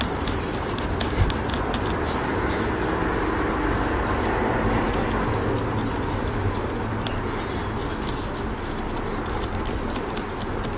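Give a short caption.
Cotton ball dampened with water rubbing in small circles over Kiwi Parade Gloss polish on a leather boot toe.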